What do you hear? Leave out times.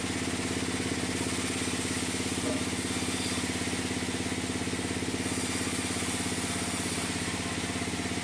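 Sawmill band saw running steadily with a constant low engine-like drone.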